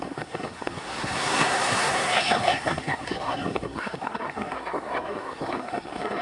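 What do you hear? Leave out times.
Wind buffeting the microphone over small waves washing on a beach.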